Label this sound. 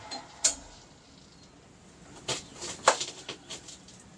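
milling machine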